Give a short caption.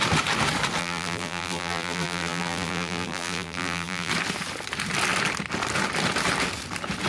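Granular fertilizer being poured from its bag into a basin: a dense rain-like pattering of granules hitting the container, surging and easing as the pour goes on.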